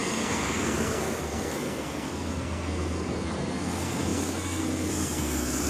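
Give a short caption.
A large motor vehicle's engine passing close by over a steady street background.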